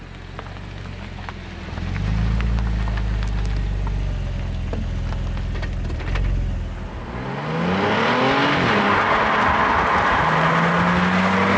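Audi S5 Cabriolet's supercharged 3.0-litre V6 through its stock exhaust. A low steady rumble gives way, about seven seconds in, to the engine revving up hard. Its pitch climbs, drops at a gear change and climbs again, loudest near the end.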